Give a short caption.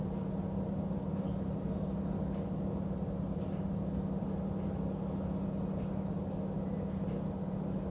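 A steady low hum over faint, even background noise, with a few soft clicks.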